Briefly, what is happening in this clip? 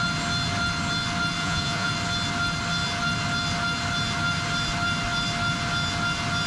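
Bacci T4MO CNC wood-machining centre running steadily inside its enclosure: a constant high whine over a steady low rumble, with no change in pitch or level.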